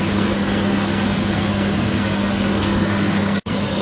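Fenugreek leaves frying in oil in a pot: a steady sizzle with a low hum under it, cut off for an instant near the end.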